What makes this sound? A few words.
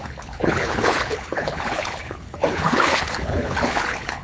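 water splashing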